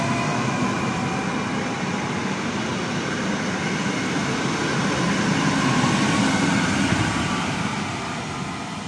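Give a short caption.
Electric multiple unit pulling through, its traction motors whining in several tones that rise steadily in pitch as it speeds up, over the rumble of wheels on rail.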